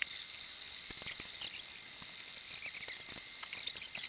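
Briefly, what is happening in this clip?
MakerBot Replicator 2 3D printer's stepper motors chirping as the extruder head moves, a rapid string of short high-pitched notes that keep changing pitch, over a faint steady high whine.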